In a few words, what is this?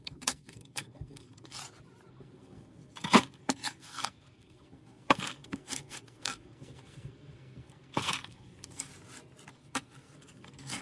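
digging tool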